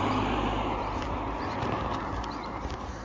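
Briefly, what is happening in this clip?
A car passing along the street.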